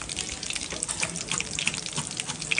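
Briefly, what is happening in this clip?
Dried buffalo meat (sukuti) sizzling in hot oil in a frying pan: a steady hiss with many small crackles.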